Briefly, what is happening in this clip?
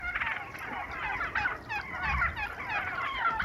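A flock of Merriam's wild turkeys gobbling, with many gobbles overlapping at once.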